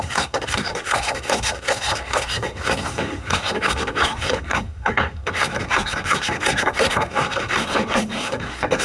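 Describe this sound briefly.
Machete blade scraping the green outer skin off a large bamboo pole in quick, rasping strokes, with a couple of short pauses.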